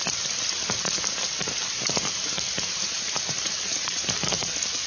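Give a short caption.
Heavy rain falling on forest leaves: a steady hiss with many separate drop hits.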